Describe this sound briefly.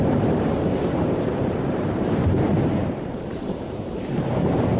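Ocean surf breaking on a rocky shore, with wind.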